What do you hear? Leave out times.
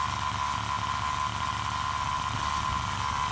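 Freshly rebuilt 29cc two-stroke engine of a 1/5-scale HPI Baja 5T, fitted with a box test exhaust, running steadily at an even speed on its first tank with the high-end needle set a little rich for break-in. It sounds very happy, a sign the rebuild is sound.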